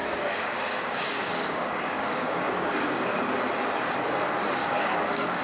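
An aircraft approaching, the rushing noise of its engines growing steadily louder.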